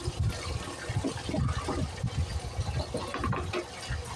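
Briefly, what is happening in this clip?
Kitchen tap running into a plastic basin while leafy greens and a plastic plate are rinsed by hand. Splashing and low knocks from handling run through it.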